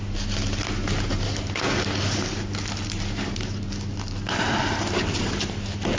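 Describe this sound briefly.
Plastic packing tape being picked at and peeled off a cardboard shipping box: irregular crackling and crinkling with a few sharp snaps, over a steady low hum.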